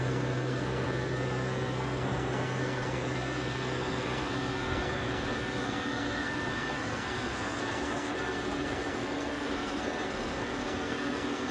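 Farm tractor and round baler running steadily while baling hay: a continuous engine hum with mechanical clatter, the low hum easing off about three and a half seconds in.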